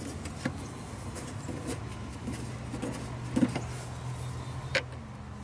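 A few sharp clicks and knocks from hands handling a truck's plastic front license plate bracket, the loudest near the middle, over a steady low engine hum from a vehicle.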